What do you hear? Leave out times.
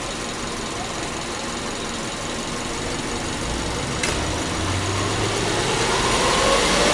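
Subaru Legacy Touring Wagon 2.5i's naturally aspirated 2.5-litre flat-four boxer engine, revved with the car standing still. It idles.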